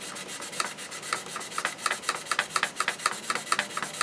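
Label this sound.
sanding stick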